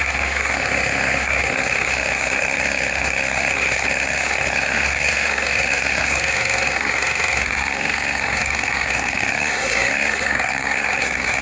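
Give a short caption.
Two-stroke chainsaw running at high speed under load, ripping lengthwise through a palm log.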